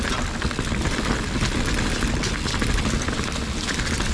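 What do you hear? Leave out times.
Fezzari Cascade Peak mountain bike rolling along a dirt trail covered in fallen leaves: a steady rush of tyre noise with a low rumble and many small clicks and rattles.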